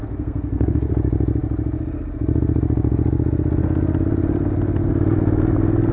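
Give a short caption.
Honda NC700's parallel-twin engine running under varying throttle as the motorcycle rides a rough gravel track, with stones clattering under the tyres.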